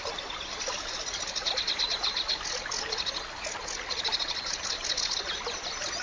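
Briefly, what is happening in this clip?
Riverside birdsong: rapid, high chirping and trilling phrases that go on without a break, over a faint trickle of water.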